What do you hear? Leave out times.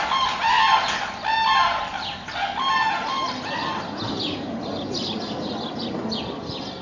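Birds calling.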